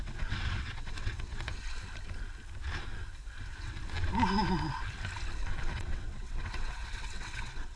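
IRBIS Mukhtar 15 motorized tow running as it ploughs through shallow marsh water: a steady low engine rumble with water sloshing around the machine.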